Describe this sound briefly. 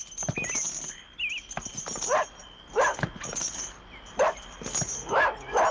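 A dog barking repeatedly, in short groups of two or three barks.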